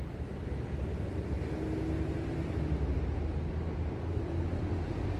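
Wind buffeting the microphone on a windy seafront: a steady low rumble.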